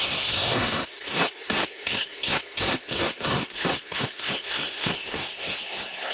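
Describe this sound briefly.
Electric angle grinder with an abrasive disc grinding the steel of a cleaver blade and handle.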